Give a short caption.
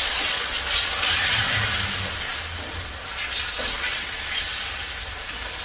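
Dosa batter sizzling on a hot tawa as it is spread out in circles with a ladle, the ladle rubbing lightly over the pan.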